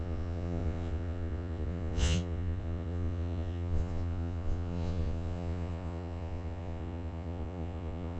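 Steady city traffic rumble of cars and buses passing at an intersection. A little over one and a half seconds in comes one short, sharp mechanical snap, the shutter and mirror of a Canon T6 DSLR.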